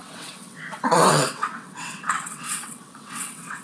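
Baby making a short, rough, growl-like grunt about a second in, then a few soft breathy puffs.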